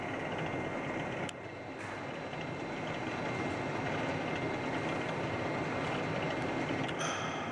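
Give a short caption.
Homogenizing emulsifying mixer running, its rotor-stator homogenizer head and scraper agitator turning in a paste inside a stainless steel kettle: a loud, steady mechanical noise.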